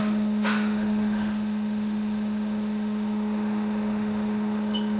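Haas VF4SS machining centre's spindle driving a carbide end mill through aluminum in a high-speed waveform roughing cut: a steady, even-pitched tone with two brief sharp hits, at the start and under a second in.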